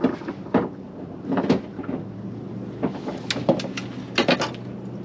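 Handling noise aboard a small fishing boat: a series of irregular sharp knocks and clunks, with a faint steady low hum underneath.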